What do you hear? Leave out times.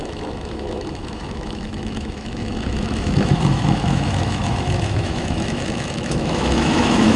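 Model railway train running along the layout.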